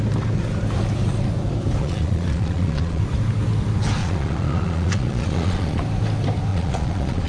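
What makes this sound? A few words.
dirt bike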